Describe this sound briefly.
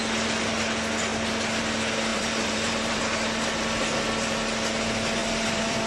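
Hydraulic cardboard baler running.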